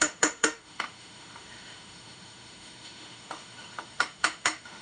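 Sharp metallic clinks and taps as a hand tool knocks against a dirt bike's clutch cover while it is being worked loose. A quick cluster of four in the first second, then another run of taps near the end.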